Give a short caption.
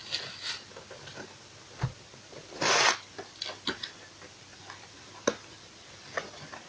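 Cardboard card box and foil card packs being handled: scattered rustles, taps and crinkles.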